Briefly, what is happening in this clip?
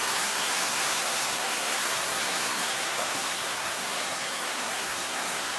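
Waterfall pouring into a rock pool, a steady, even rush of falling water.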